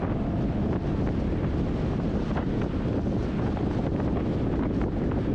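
Wind buffeting the microphone of a hood-mounted camera on a moving vehicle: a steady, loud rumble with no break.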